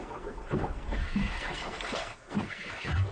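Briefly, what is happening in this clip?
Wind buffeting the microphone and water slapping against the hull of a small boat drifting at sea, in uneven gusts and splashes.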